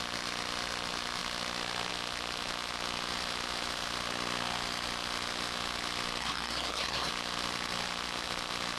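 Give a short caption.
Electric motor and propeller of a radio-controlled plane running steadily in flight, a constant drone of several steady tones under a hiss.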